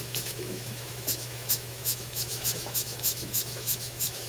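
Graphite pencil scratching on paper in short, quick strokes, about three a second, as fine flicking marks are shaded in for fur.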